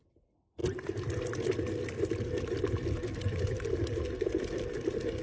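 KitchenAid stand mixer switched on about half a second in, its motor running steadily and loudly as the beater mixes cream cheese, heavy cream and powdered sweetener in the bowl.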